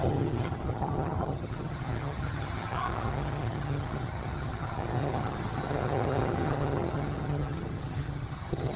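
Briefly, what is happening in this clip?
Whitewater rapids rushing and splashing around a paddle raft as it runs the drop, with wind rumble on the microphone.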